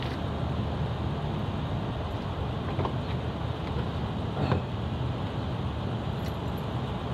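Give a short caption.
2011 Scion tC's engine idling steadily.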